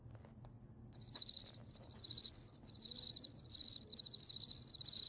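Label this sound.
cricket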